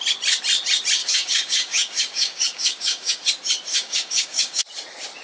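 Black woodpecker nestlings in the tree hole begging: a fast, even series of short raspy calls, about six a second. The calls drop in level about four and a half seconds in and go on fainter.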